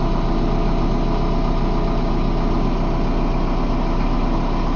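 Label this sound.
diesel engine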